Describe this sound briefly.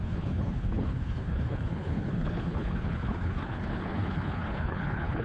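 Wind rushing over the microphone on a moving motor scooter, with the scooter's engine and traffic running steadily underneath.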